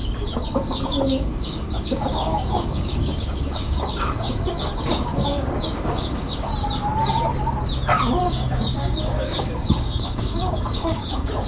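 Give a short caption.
Serama chickens clucking now and then off to the side.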